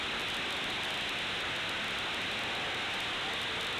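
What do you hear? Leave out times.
Engines of many demolition-derby cars revving at once, a loud, unchanging wall of noise that overloads the microphone, with engine pitches rising and falling within it.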